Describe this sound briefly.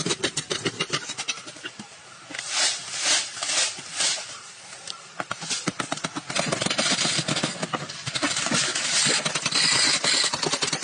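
Hand-held hoe blade chopping and scraping into hard, dry clay earth, many quick strikes with loose soil crumbling away.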